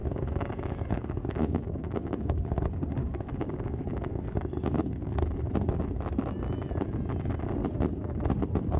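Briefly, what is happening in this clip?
Fireworks going off in quick succession: a dense, continuous run of bangs and crackles from aerial shells and fountains, with crowd voices underneath.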